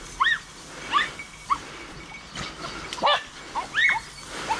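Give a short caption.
Podenco hounds yelping many times over in short, high cries that come in irregular runs. This is the cry hounds give when they are working a rabbit through thick cover.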